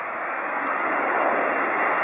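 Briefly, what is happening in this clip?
Twin-engine jet airliner on landing approach passing low overhead.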